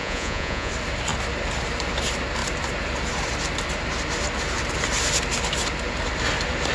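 Paper and card stock rustling and sliding as tags and pages of a handmade junk journal are handled, with small taps and scrapes scattered through, over a steady background noise.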